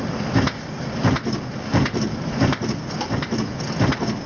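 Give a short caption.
MBO ZSF 66 thread sealing machine running with a steady mechanical hiss and a thin high whine.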